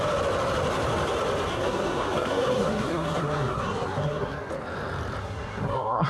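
Electric go-kart's Surron Storm Bee motor whining over a rush of wind and road noise, the whine falling in pitch as the kart slows from highway speed to walking pace. Near the end the whine rises again as the kart accelerates away.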